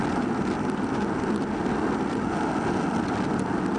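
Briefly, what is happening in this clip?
Steady wind and road noise from a bicycle under way, picked up by the microphone of a Cycliq Fly 12 bike-mounted camera.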